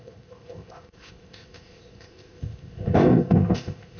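Cooking oil glugging from a plastic bottle into a plastic bowl, a string of short rising gurgles in the first second. About three seconds in comes a louder burst of knocks and rattling as containers are handled on the kitchen counter.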